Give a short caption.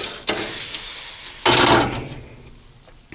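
Metallic handling noises in a Caterpillar D11 bulldozer's engine bay.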